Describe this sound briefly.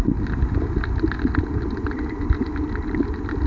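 Muffled underwater noise picked up by a FujiFilm FinePix XP140's built-in microphone while submerged.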